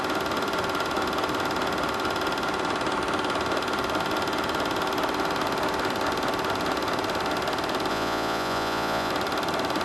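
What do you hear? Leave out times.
Super 8 film projector running steadily: a constant mechanical whir with several held tones.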